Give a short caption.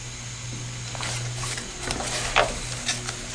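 Foam weatherstrip gasket tape being unrolled and pressed along a pickup's bed rail.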